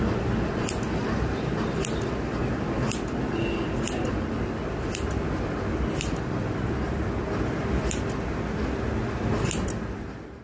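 Hair-cutting scissors snipping through wet hair, a sharp snip about once a second over a steady low background hum. The sound cuts off abruptly near the end.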